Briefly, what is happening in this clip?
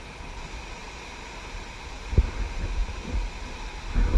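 Waterfall cascading over rock: a steady rush of water with scattered knocks from the camera being handled.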